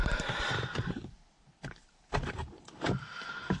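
Rustling handling noise, then a few separate sharp plastic clicks and knocks from about two seconds in: the sun visor and its vanity-mirror flap being moved and clicked against their fittings in the car cabin.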